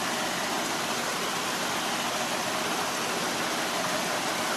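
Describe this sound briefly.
Tractor-mounted drive harrow puddling a flooded rice paddy: its rotor churns the muddy water into a steady rushing splash, over the tractor's engine running under load.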